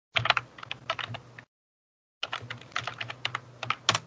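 Computer keyboard typing: two short bursts of key clicks, each cut in and out abruptly by a video call's microphone, with dead silence between them.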